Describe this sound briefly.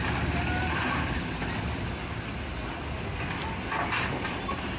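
Vehicle engines idling close by, a steady low rumble, with a few short knocks and clanks here and there.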